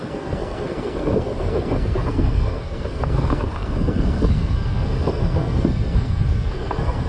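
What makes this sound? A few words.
bicycle riding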